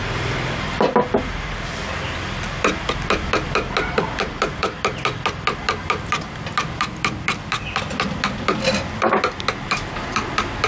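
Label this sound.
spoon in pot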